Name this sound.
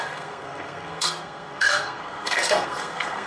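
spoon and pot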